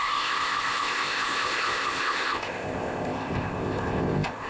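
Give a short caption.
A Canta microcar's starter motor cranking its engine with a steady whine, after a sharp click as the key is turned and a few more clicks along the way. The engine has stood unused for a long time and is slow to start.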